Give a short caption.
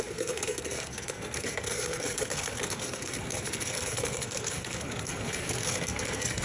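Soda fountain ice dispenser running: a steady rattle of ice cubes tumbling into a paper cup over the whir of the dispenser's motor.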